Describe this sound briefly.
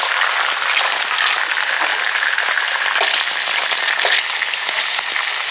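Bacon frying.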